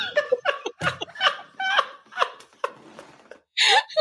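Hearty laughter in reaction to a joke: a high shriek of laughter at the start, then a run of short bursts of laughing, dying down and flaring up again near the end.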